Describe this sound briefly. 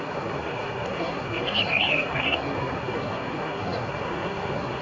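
Steady outdoor background noise.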